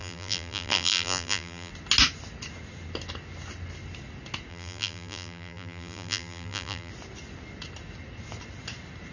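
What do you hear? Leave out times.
Scattered light clicks and taps of small hand tools on the metal parts of a refrigerator fan motor being taken apart, irregular and spaced out.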